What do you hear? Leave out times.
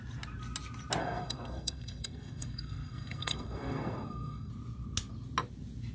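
Scattered metallic clicks and clinks from handling a brake caliper and a homemade piston compressor tool.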